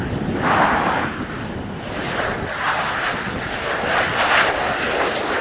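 F/A-18C Hornet's twin General Electric F404 turbofan engines running on final approach to land, the jet noise swelling and easing several times.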